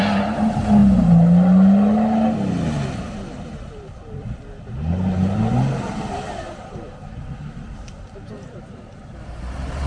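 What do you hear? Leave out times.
4x4 engine drone while driving along a rough dirt track.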